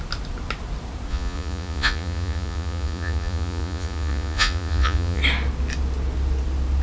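Hands working a GoPro in its clear plastic housing and a small mount piece: scattered light plastic clicks and taps, a few in quick clusters, over a steady low hum.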